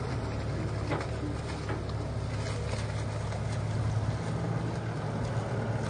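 Kato crawler excavator's diesel engine running steadily, a low even drone with a few faint knocks.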